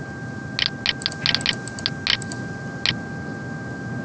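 Computer mouse clicking: about a dozen short, sharp clicks, some in quick pairs, bunched between about one and three seconds in.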